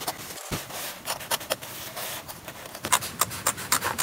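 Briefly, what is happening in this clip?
Scissors cutting through denim along a jeans' inside leg seam.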